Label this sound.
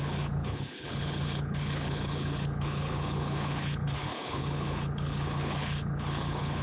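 airbrush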